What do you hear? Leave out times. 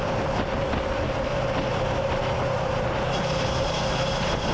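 A vehicle running steadily, with a constant mid-pitched whine over a low hum and a dense rushing noise.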